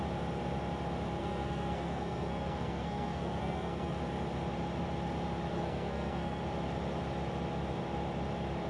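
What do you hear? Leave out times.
Vermeer S725TX mini skid steer's engine running steadily at constant speed, with no change in pitch.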